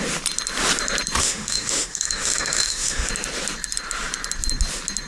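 Spinning reel being cranked to bring in a hooked fish, with a steady run of small irregular clicks and rattles from the reel and line handling.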